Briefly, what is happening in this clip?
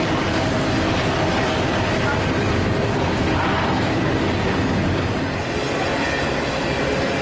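Intermodal freight train passing close by: its well cars rolling over the rails with a steady rumble of steel wheels on track.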